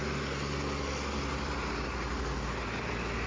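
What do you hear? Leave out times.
Intercity coach passing close by on a rain-soaked road: its engine running low and its tyres hissing through the water, with heavy rain throughout.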